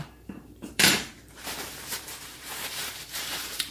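Handling noises at a table: a few light clicks, a sharper knock about a second in, then a stretch of paper napkins crinkling and rustling.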